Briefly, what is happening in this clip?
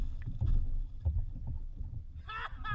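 A hooked fish thrashing and splashing at the side of a kayak as it is gaffed, over a steady rumble of wind on the microphone.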